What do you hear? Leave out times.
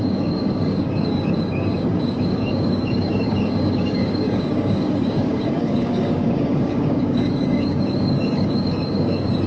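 Crawler excavator travelling on its steel tracks, heard from inside the cab: the diesel engine runs steadily under a constant high whine while the tracks clank and squeak as they roll over and compact rocky fill.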